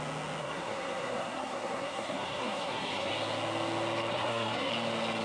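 BNSF double-stack container train rolling past: a steady rumble of wheels on the rails, getting louder about halfway through, with a steady hum joining it.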